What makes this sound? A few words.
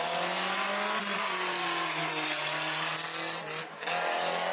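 race car engine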